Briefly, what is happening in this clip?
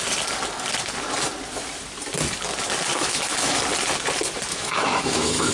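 Raccoons feeding on a wooden deck: scattered small taps, scrapes and chewing noises.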